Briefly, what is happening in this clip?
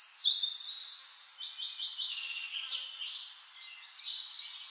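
Several songbirds singing at once: high-pitched songs of rapid trills and chirps that come and go, with short lulls between them.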